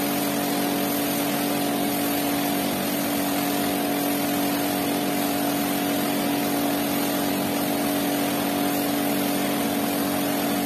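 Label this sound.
pressure washer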